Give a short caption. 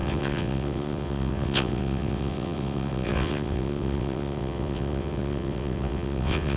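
Excavator's diesel engine running at a steady speed.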